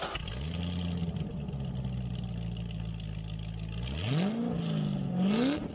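Car engine starting, settling into a steady idle, then revved up twice near the end before dropping back.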